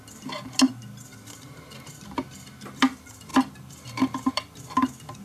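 A dozen or so irregular sharp clicks and clinks, the loudest about half a second in, from a woofer's metal frame and its mounting hardware being handled as the driver is seated in a particleboard speaker cabinet.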